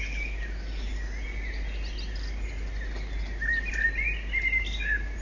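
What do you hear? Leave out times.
Small songbirds chirping and calling over and over.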